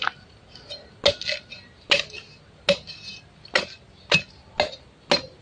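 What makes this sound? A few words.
machete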